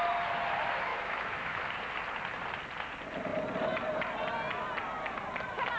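Studio audience applauding as the letters light up on the puzzle board, with a short chime near the start. About halfway through, a run of quick clicks and voices from the crowd join in.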